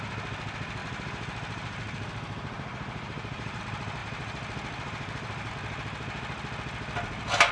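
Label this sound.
sawmill engine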